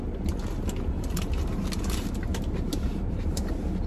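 Close-miked eating: chewing with scattered sharp mouth clicks and smacks, irregularly spaced, over a steady low hum.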